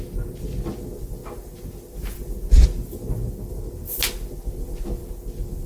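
Fingers and a knuckle kneading and pressing the oiled sole of a bare foot, heard close up: soft skin-on-skin rubbing with faint small ticks, a dull thump a little before the middle and one sharp click about two-thirds through.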